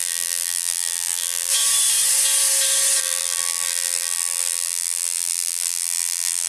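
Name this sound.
steam locomotive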